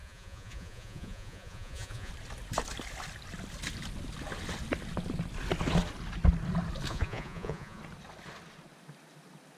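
Water splashing with scattered knocks as a canoe is worked through a shallow, rocky stretch of river, over a low wind rumble on the microphone. The splashing and knocking grow busier in the middle and thin out near the end.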